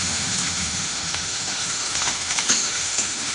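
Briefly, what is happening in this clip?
Diced potatoes dropped into hot oil tempered with cumin seeds in a steel wok.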